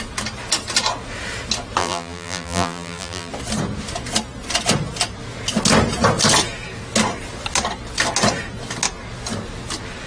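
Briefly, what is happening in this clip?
Irregular knocks, clicks and clatter of equipment being handled: an aluminium equipment case holding a pipe-inspection camera is opened and the camera's yellow push cable drawn out.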